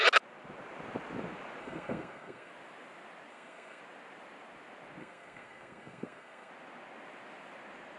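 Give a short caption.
Marine VHF radio traffic.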